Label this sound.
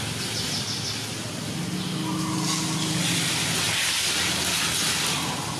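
motor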